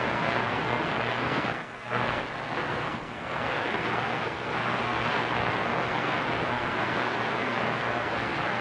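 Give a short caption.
Steady hiss and static from an AM radio receiver tuned to a distant station on 1490 kHz, with no programme audible.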